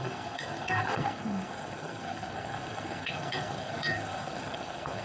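Pork innards frying in an aluminium pot with a steady sizzle while a metal spoon stirs them, clinking against the pot with a short ring several times, around a second in and again a few seconds later.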